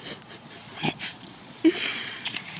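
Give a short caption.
Sleeping beagle snoring.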